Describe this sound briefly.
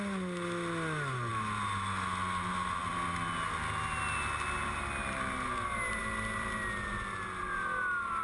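Onboard sound of a HobbyKing Bixler RC glider's electric motor and propeller running at steady throttle.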